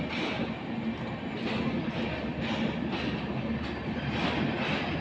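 Bangladesh Railway passenger coaches rolling past at speed: a steady loud rumble, with the wheels clattering over the rail joints about twice a second.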